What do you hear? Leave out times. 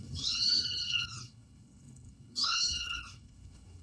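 Cat meows, repeated.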